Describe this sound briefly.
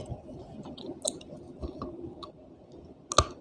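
A person biting and chewing a hard, crumbly white chalk-like piece of clay, each chew a crunch.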